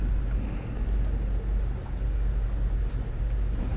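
A few faint computer mouse clicks, in quick pairs about a second apart, over a low steady hum.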